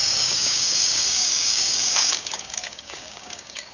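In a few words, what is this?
aerosol spray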